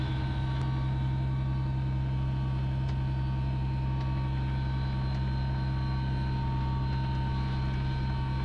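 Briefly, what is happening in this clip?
Komatsu PC27MR mini excavator's diesel engine running at a steady speed, a constant low hum.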